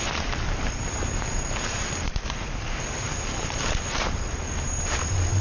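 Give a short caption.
Footsteps and rustling through dense weeds.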